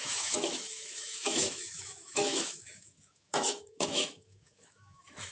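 Metal spatula scraping and clanking against a wok while stir-frying, in a series of irregular strokes, with two louder clanks a little past the middle.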